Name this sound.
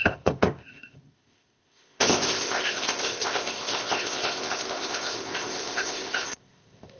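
phone alarm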